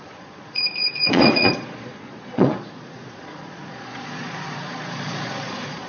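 Clamshell heat press: its timer beeps rapidly for just under a second, signalling that the pressing time is up, while the press is opened with a loud metal clunk; a smaller knock follows, then faint rustling as the printed fabric is handled.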